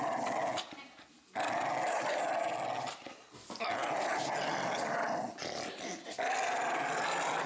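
Pit bull growling in play while tugging at a stuffed toy: four loud growls of a second or two each, with short breaks between them.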